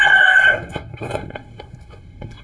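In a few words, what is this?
chicken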